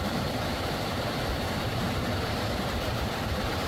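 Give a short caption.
Steady rushing of flowing stream water, an even noise that does not change.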